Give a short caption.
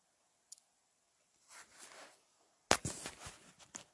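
Handling noise of the recording device.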